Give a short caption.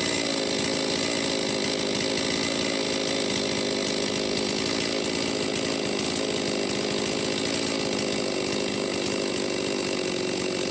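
Freshly rebuilt Huztl-based MS660-clone two-stroke chainsaw on its initial tune.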